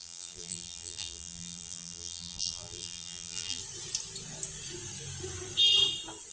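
Besan-battered brinjal slices deep-frying in hot oil in a kadai: a steady sizzle with small scattered pops and crackles as more slices go in. About five and a half seconds in there is a brief, louder sharp sound.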